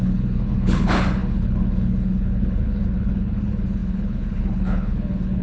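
Canal boat's engine running with a steady low hum as the boat approaches. Two short hissing sounds come about a second in.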